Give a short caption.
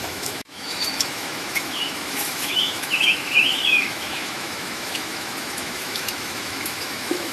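Water trickling steadily from a seep in a muddy bank, with scattered small clicks and splashes of hands working in the wet hole.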